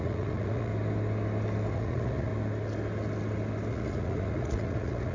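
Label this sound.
mechanical hum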